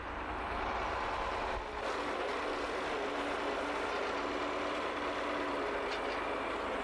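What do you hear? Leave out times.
John Deere farm tractor engine running steadily under load while its front-loader spear carries a round hay bale.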